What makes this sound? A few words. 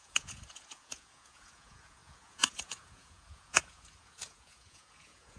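plastic cup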